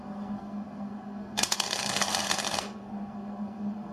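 Wire-feed (MIG) welder laying one short tack weld on the steel battery tray, a crackling arc lasting just over a second that starts about one and a half seconds in, over a steady low hum.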